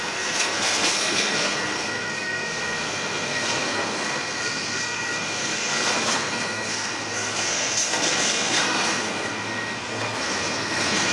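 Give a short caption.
Union Pacific double-stack container train rolling past a grade crossing.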